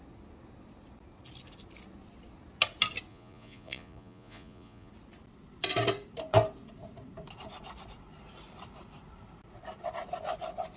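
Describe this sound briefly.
Meat cleaver cutting raw pork on a wooden chopping board: a few sharp knocks of the blade and board.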